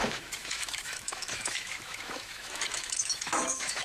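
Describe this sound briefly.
Sounds of a close-quarters fight: scuffling.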